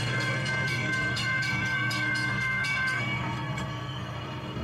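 Loaded autorack freight train rolling by, its wheels clicking over rail joints several times a second under a steady high squeal. The clicking and squeal stop about three seconds in and the rumble fades as the train moves off.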